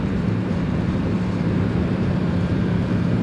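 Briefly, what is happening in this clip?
Honda CBR650R's inline-four engine running steadily at cruising speed, with wind noise rushing over the microphone.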